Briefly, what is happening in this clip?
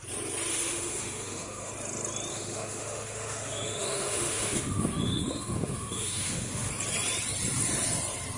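Honda Click scooter's small engine running at a steady hum while riding along a street, with gusts of wind rush on the microphone.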